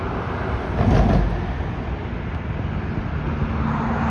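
Steady rumble of distant engine noise outdoors, with a short louder whoosh about a second in and a low steady hum coming in near the end.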